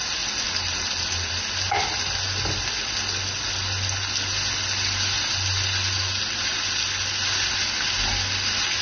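Sliced leeks, onion and peppers sizzling in a non-stick wok, with one sharp tap about one and a half seconds in. Near the end a silicone spatula stirs the vegetables.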